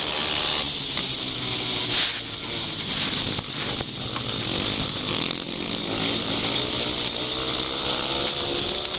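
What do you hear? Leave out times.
Upright grasstrack racing motorcycle's single-cylinder engine running flat out under race load, heard from on board the bike. Its pitch rises and falls again and again as the rider opens and shuts the throttle for the corners and straights.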